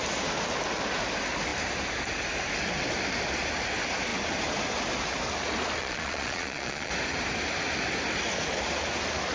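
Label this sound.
sea surf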